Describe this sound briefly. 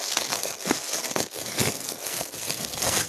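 Clear plastic packaging bag crinkling and rustling as it is handled, pulled off a folded elastic belt and crumpled up in the hand.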